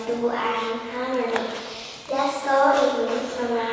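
A young girl speaking into a handheld microphone in a high child's voice, with a short pause about two seconds in.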